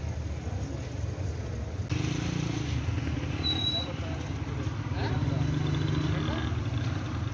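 Street traffic noise: a steady low rumble of vehicle engines, with a short high-pitched beep about three and a half seconds in.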